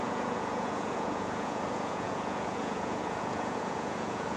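Steady rushing background noise at an even level, with no distinct sounds standing out.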